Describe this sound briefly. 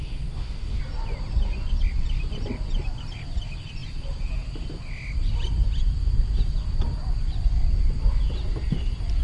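A young Asian elephant kicking and dragging a cracked shell of a hard ball across dry dirt, giving a few knocks and scrapes, over a steady low rumble. Birds chirp and a steady high-pitched whine runs throughout.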